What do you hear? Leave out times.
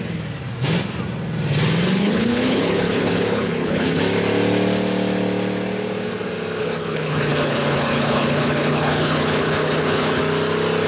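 Chevy square-body mud truck's V8 with open headers run hard at high revs as its tyres spin through deep mud.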